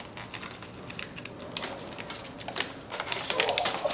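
Light metal clicking, scraping and crinkling as steel tongs grip a stainless-steel-foil-wrapped blade and draw it out of an electric heat-treat kiln, growing busier and louder near the end.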